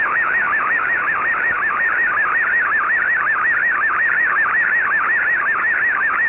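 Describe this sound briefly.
Shortwave digital-mode broadcast received on an Icom IC-R8600 in AM: the picture signal of an MFSK64 image transmission, a rapidly warbling tone sweeping about between roughly 1 and 2 kHz as it carries the image line by line, over steady shortwave hiss.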